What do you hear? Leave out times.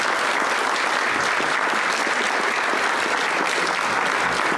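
An audience applauding steadily, many hands clapping at once.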